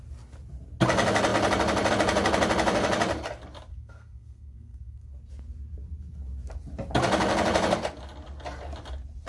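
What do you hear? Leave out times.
Electric home sewing machine stitching a zipper to a bag lining in stop-start runs.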